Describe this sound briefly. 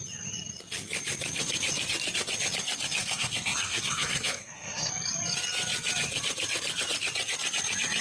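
Wooden hand-drill spindle spun back and forth between the palms on a two-stick wooden hearth, making a fast rasping of wood grinding on wood.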